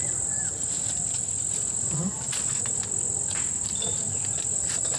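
Insects in the surrounding trees giving a steady, high-pitched drone, with a few short clicks and taps from handling close by.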